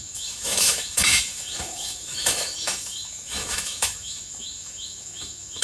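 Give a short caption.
Tropical forest ambience: a steady high insect drone with a rapid run of repeated high chirps, over scattered footsteps and rustling in dry leaf litter.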